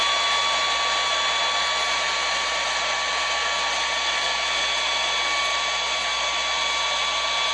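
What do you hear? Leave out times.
Handheld hair dryer running steadily, blowing air across wet acrylic paint.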